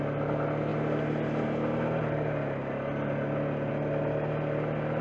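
ATV engine running steadily while riding along a gravel trail, its note easing slightly about halfway through and picking back up.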